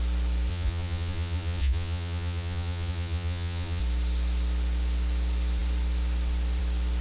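Steady low electrical mains hum with a faint buzz of overtones above it, left on the recording, and one faint click about one and a half seconds in.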